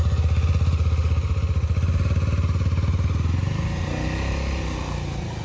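KTM 390 Adventure motorcycle's single-cylinder engine running as the bike pulls away. Its note shifts about four seconds in, and the sound eases off slightly toward the end.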